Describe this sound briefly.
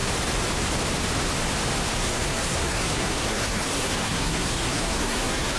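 A steady, fairly loud hiss of even noise, covering low and high pitches alike, with no other sound in it.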